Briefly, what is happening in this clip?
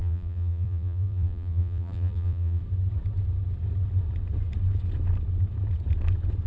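Off-road vehicle driving over a rough dirt track: a steady low rumble from the engine and running gear, with a few knocks and rattles from the bumpy ground.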